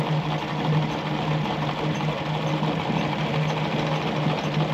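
Singer 319K sewing machine running steadily, its motor humming as it sews a short straight stitch through fabric.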